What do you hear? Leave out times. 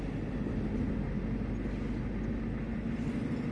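Steady low rumble of a vehicle driving along a road, engine and tyre noise heard from on board.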